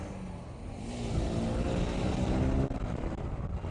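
Motorcycle engine accelerating, its pitch rising slowly as the bike overtakes, over the rush of wind noise from riding. The sound cuts off suddenly just before the end.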